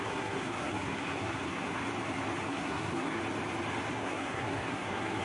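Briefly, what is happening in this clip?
Diesel engine driving a homemade band sawmill, running steadily at a constant speed without load while a teak log is loaded and positioned on the carriage.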